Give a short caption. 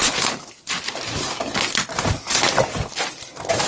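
Hands rummaging through packing peanuts in a cardboard shipping box: irregular rustling and crinkling in short spurts, with brief pauses between them.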